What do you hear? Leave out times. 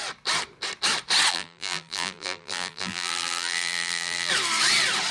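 Cordless DeWalt drill drilling out a rivet.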